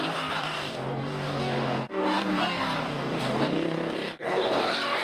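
Trophy truck engines revving hard through a jump, the pitch climbing and then falling away as the throttle comes off. The sound breaks off abruptly twice and picks up on another truck's engine each time.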